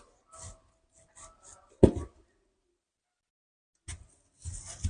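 A small knife cutting into a whole pear: a series of short crunching cuts and knocks, the loudest about one and a half seconds in, followed after a pause by another cluster of cuts.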